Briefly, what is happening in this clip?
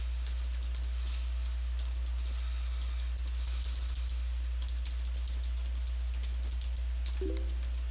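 Typing on a computer keyboard: runs of quick keystrokes broken by short pauses, over a steady low hum.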